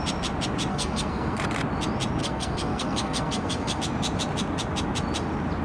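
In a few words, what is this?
brown shrike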